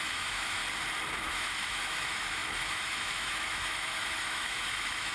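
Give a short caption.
Sportbike at speed, heard from an onboard camera: heavy wind rush on the microphone over a steady engine note.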